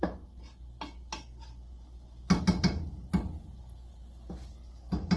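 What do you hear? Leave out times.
Wooden spoon stirring food in a stainless steel cooking pot: a steady run of scrapes and knocks against the pot's sides and bottom.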